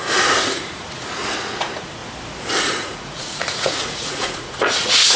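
Sheets of drawing paper rustling and sliding as they are handled, in several soft swishes with a few small clicks, the loudest near the end.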